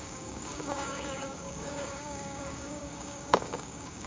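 Insects droning steadily in a high-pitched band, with a single sharp click about three and a half seconds in.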